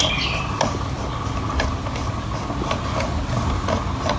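A screwdriver turns a screw into a Stihl 660 chainsaw's engine casing, heard only as a few faint clicks over a steady low hum. A short high chirp sounds near the start.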